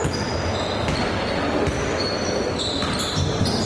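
Basketball play on a hardwood court in a large hall: sneakers squeak in many short, high chirps, a ball bounces, and there is a steady background of crowd chatter.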